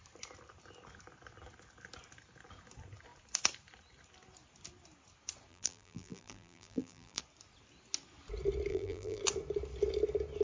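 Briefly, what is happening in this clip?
Water running from a samovar's tap into a glass jar of apricots and sugar, splashing and filling it in two long pours, with scattered sharp ticks in the quieter stretch between.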